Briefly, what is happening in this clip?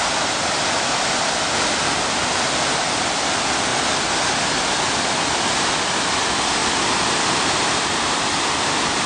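Steady rushing of white water tumbling over rocks in a fast stream's rapids.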